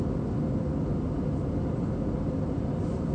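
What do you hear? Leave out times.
Steady engine and airflow noise inside the cabin of an Airbus A320 in flight: an even, low roar with a faint steady hum running through it.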